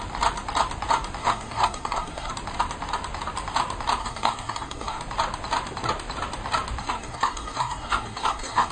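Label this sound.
Stirling engine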